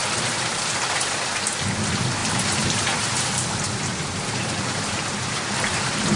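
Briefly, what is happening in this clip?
Heavy rainstorm: steady rain falling throughout.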